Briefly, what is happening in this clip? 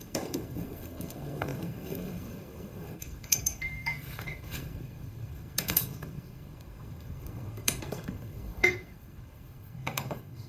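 Irregular clinks and knocks of steel parts and tools being handled on a metal lathe: a chuck key, a workpiece and the tool post.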